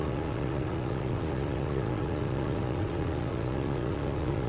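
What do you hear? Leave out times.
Steady machine hum, like a shop fan running.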